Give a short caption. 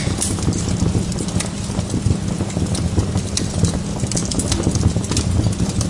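Wood fire crackling faintly.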